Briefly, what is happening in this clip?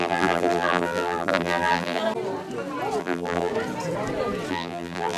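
Several people talking at once: steady overlapping chatter of a gathered group.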